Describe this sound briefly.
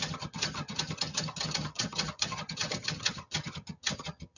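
Brother Charger 11 portable manual typewriter being typed on fast: dense runs of clattering keystrokes and typebar strikes, broken by several short silences.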